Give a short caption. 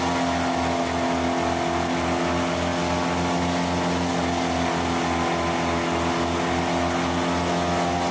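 Tractor engine running steadily at working speed, driving a PTO forage chopper as grass is fed in and chopped. The engine's note shifts several times.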